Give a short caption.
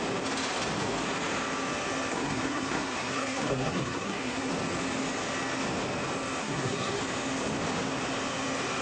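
Single-screw polystyrene extrusion line running: a loud, steady machine drone with a constant low hum and thin higher whines held throughout.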